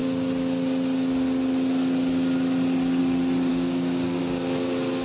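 Steady, loud mechanical hum of running machinery: several fixed tones over an even hiss, unchanging throughout.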